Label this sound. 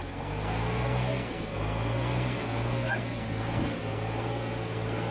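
diesel engine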